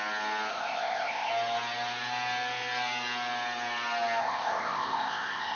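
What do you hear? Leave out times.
WEN benchtop thickness planer running with a board feeding through.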